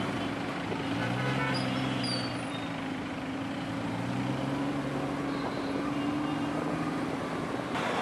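Porsche 911's flat-six engine running at low revs in slow city traffic, its pitch drifting gently up and down over traffic noise. A few brief high-pitched tones sound about one and a half seconds in.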